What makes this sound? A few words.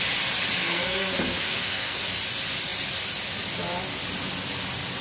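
frying pan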